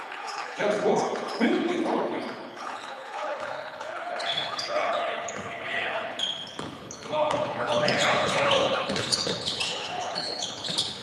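Basketball game sounds in a gym: a basketball bouncing on the hardwood floor and sneakers squeaking as players run and cut, with shouting voices echoing in the hall.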